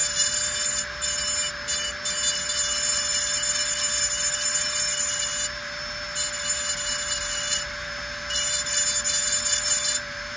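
Dental lab micromotor handpiece running with a steady whine as its bur grinds grooves into the occlusal surface of a porcelain upper molar crown. The high-pitched grinding breaks off briefly several times as the bur is lifted and set back on the tooth.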